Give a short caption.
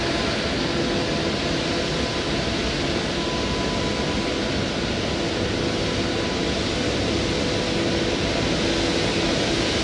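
Airbus A350's Rolls-Royce Trent XWB engines running as the airliner rolls along the runway: a steady rush of jet noise with a faint whine.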